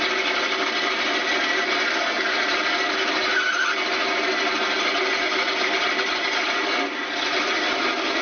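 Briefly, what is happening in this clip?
4x4 mud race truck's engine running steadily, heard from inside the cab.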